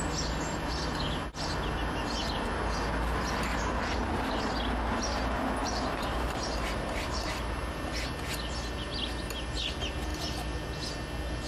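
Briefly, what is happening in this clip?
Small birds chirping: many short, quick chirps scattered throughout, over a steady low background hum.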